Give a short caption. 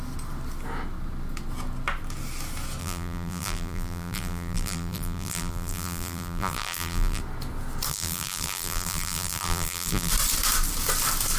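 Plastic wrapping being torn and crinkled off a cardboard hobby box of hockey cards, with rubbing and a few sharp knocks as the box is handled and set down.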